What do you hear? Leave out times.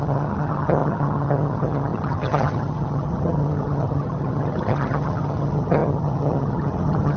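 Small waves lapping on a pebble lakeshore: frequent brief, irregular splashes over a steady low wash.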